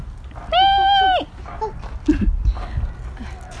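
A sheep bleating: one loud, steady call of a little under a second, starting about a second in.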